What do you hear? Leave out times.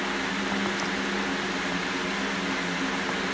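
Steady low hum and faint hiss of a running fan-type machine, unchanging throughout.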